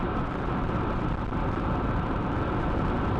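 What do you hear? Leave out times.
Steady road noise heard from inside a car cruising at highway speed: tyres on the pavement and the car running, with a faint steady whine above it and no change throughout.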